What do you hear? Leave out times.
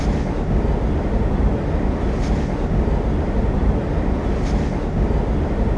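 Steady low rumble of background ambience, even in level throughout.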